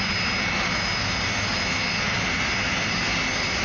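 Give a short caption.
Icelandair Boeing 757's Rolls-Royce RB211 turbofans running at taxi power: a steady jet whine with several high held tones.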